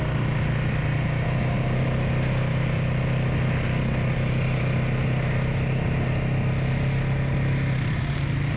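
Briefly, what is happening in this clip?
A motor vehicle's engine running continuously under way.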